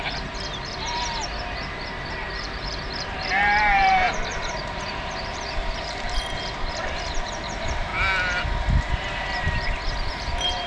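Animal calls, bleat-like and pitched, repeating several times a few seconds apart, over continual small high bird chirps and a low steady rumble.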